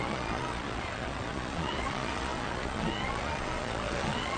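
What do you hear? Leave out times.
Busy city street ambience: steady road-traffic noise.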